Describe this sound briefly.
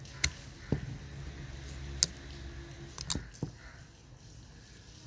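Hammer blows on a rusted pair of needle-nose pliers lying on concrete.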